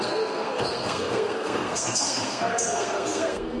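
A basketball game on a gym floor: a ball bouncing, sneakers giving short high squeaks on the boards, and children's voices in a large hall.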